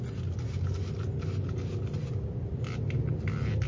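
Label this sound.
sprayer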